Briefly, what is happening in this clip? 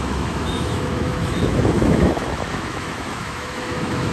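Zoomlion FH100E rice combine harvester running steadily while cutting and threshing rice, its engine and machinery making a constant drone.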